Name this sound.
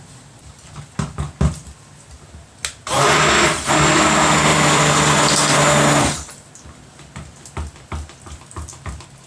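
stick blender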